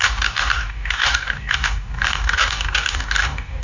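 Plastic 3x3 Rubik's cube being turned by hand through a sequence of twists, its layers clicking in quick runs of sharp clicks.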